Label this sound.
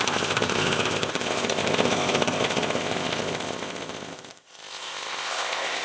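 dragster engine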